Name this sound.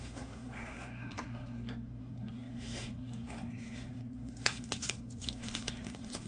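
bubble wrap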